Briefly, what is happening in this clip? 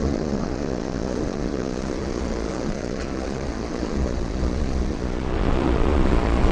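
Sea surf washing against shore rocks, with wind buffeting the microphone.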